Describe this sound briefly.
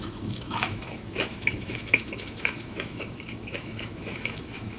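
Close-miked chewing of a crispy breaded chicken nugget dipped in cheese sauce: irregular crunches, a few of them sharper and louder.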